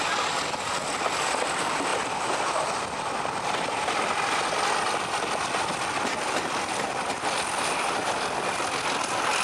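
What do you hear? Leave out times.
Passenger coach running along the track, heard from an open window: a steady rumble of wheels on rail with clickety-clack over the rail joints.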